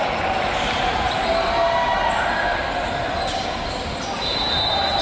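Steady crowd chatter in a large indoor hall during a game, with several indistinct voices at once and a few short high squeaks, the clearest about four and a half seconds in.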